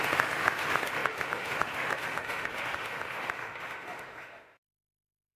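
Audience applauding, a dense patter of hand claps that fades and then cuts off abruptly to silence about three-quarters of the way through.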